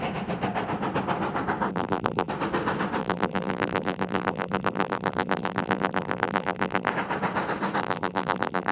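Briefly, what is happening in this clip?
GWR Saint-class 4-6-0 steam locomotive No. 2999 Lady of Legend working a passenger train, its exhaust beat growing steadily louder as it approaches.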